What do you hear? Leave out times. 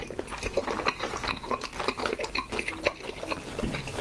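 Close-miked chewing of a mouthful of cream pasta.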